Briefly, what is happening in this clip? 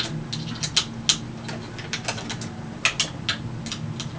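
Irregular light clicks and taps of a 3/32 hex key and hands working the plastic of a 3D-printed stock on a toy foam blaster as a set screw is snugged up.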